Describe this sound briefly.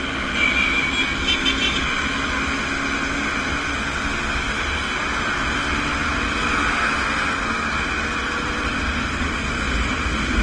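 Small vintage motorcycles running steadily at cruising speed in a group, heard from one of the bikes, with a continuous engine drone and low wind rumble.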